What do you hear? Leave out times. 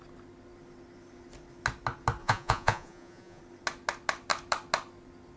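Plastic bait container knocked or tapped in three quick runs of about seven sharp knocks each, as maggots are tipped out of it.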